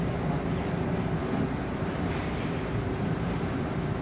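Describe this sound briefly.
Automated blade-production machinery running: a steady mechanical din with a constant hum-like tone over an even wash of noise and low rumble.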